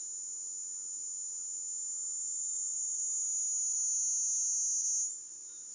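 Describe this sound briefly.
Japanese cicada songs, one species after another.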